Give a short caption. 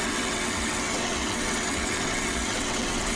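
Handheld gas torch burning steadily as its blue flame heats an engraved metal knife scale to a red glow: a steady rushing noise with a low hum beneath it.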